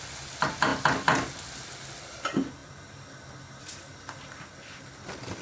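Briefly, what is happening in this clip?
Curry masala with deer meat sizzling in an aluminium pot over a gas flame, stirred with a wooden spoon.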